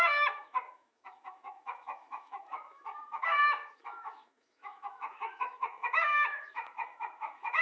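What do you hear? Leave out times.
Chicken clucking in quick runs.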